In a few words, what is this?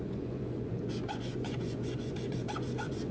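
marker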